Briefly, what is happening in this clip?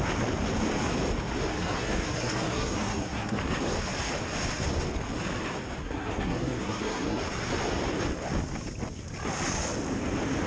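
Wind rushing over the microphone of a camera carried by a skier running down a groomed piste, mixed with the skis sliding over packed snow, swelling and easing slightly through the turns.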